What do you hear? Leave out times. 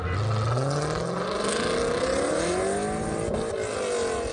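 E39 BMW M5's straight-piped V8 launching and accelerating hard.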